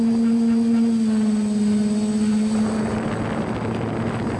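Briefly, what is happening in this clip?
Small UAV's electric motors and propellers whining steadily, as heard from the onboard camera.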